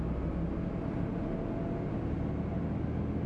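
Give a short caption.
Inside a ZF Volvo B7TL double-decker bus under way: the steady drone of its six-cylinder diesel engine and drivetrain with road noise, and the loud engine cooling fan.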